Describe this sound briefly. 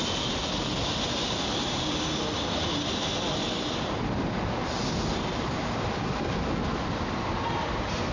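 Steady loud outdoor noise of city traffic.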